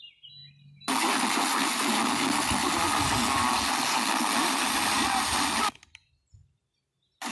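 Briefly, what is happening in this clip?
FM radio receiver hiss from a weak or empty frequency during a band scan.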